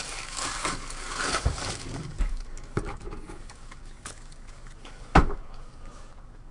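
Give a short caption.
Rustling and crinkling of packaging being handled.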